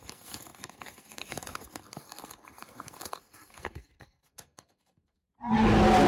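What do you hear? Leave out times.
A sheet of paper crinkling and rustling as it is crumpled and handled by hand.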